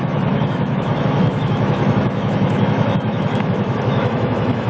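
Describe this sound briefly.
Steady drone of a semi-truck's diesel engine and tyre noise heard from inside the cab while cruising at highway speed.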